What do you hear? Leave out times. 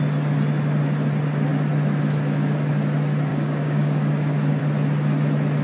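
A steady low machine hum over a constant hiss, unchanging throughout.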